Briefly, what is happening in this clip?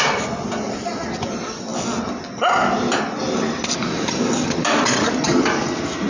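Cat yowling.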